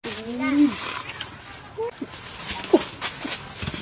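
A woman's voice exclaiming in the first second, rising then falling in pitch, then a few short sliding vocal sounds with faint clicks between them.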